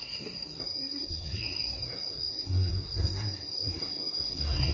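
A steady high-pitched insect trill, like a cricket's, with irregular low thuds of footsteps.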